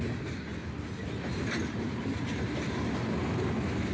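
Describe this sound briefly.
Freight cars rolling past close by: a steady rumble and clatter of steel wheels running over the rails.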